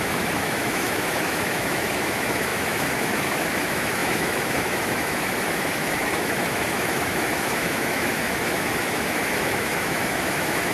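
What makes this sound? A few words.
creek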